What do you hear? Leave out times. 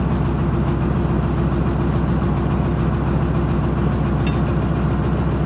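Narrowboat's diesel engine idling steadily.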